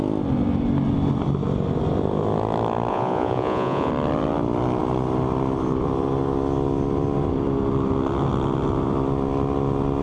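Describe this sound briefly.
Stomp 140 pitbike's small single-cylinder four-stroke engine, heard from on board, revving hard around a supermoto track: the pitch climbs through each gear and falls back as the rider shuts off and downshifts for corners, over and over.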